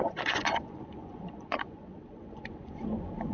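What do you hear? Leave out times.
Lino cutter's gouge scraping through the rough side of a lino block: a few short, scratchy cuts.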